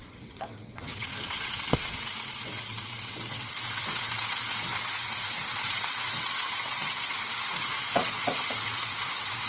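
Hot vegetable oil sizzling steadily as boiled, drained potato cubes are added to the pot and stirred with a silicone spatula; the sizzle starts suddenly about half a second in, with a couple of light knocks from the spatula.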